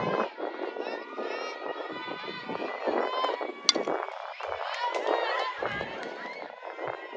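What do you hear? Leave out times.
Many overlapping voices of young softball players and spectators calling out and chattering.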